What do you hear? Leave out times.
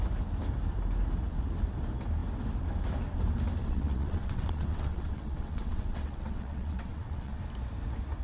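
KMB double-decker bus's diesel engine and drivetrain heard from on board, a steady low rumble while the bus drives along.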